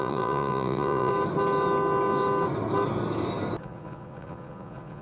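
Car horn blaring in several long blasts of about a second each, with short breaks, then cut off abruptly. After that, steady highway road noise from a car driving.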